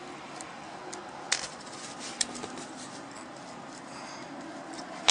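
Small metal washers being worked off a dismantled starter motor by hand: a few light metallic clicks, with one sharper clink near the end.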